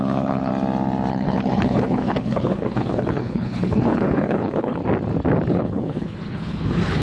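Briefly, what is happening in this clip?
de Havilland DHC-2 Beaver's Pratt & Whitney R-985 radial engine and propeller running under power as the plane rolls past close by on one main wheel.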